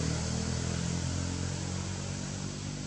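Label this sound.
vehicle engine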